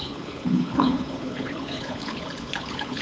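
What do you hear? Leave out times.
Water splashing and trickling in a small plastic container as a hand dips into it.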